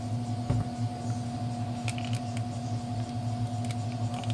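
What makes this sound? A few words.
hum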